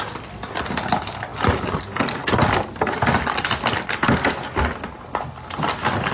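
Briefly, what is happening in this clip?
Plastic toy packaging being wrestled open by hand.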